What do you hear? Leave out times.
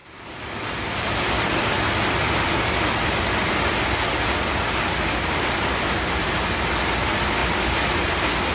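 Water running out of a rain-barrel system's PVC drain pipe onto gravel: a steady rushing hiss.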